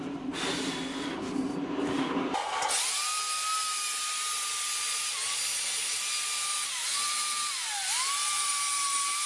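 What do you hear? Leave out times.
Power tool spinning a cup brush against a bicycle frame to strip off old paint: a high motor whine with a hissing scrub, its pitch dipping each time the brush is pressed onto the tube.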